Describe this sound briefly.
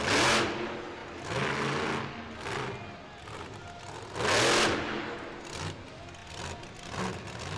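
Monster truck engine revving hard in repeated bursts, the pitch climbing with each rise of the throttle.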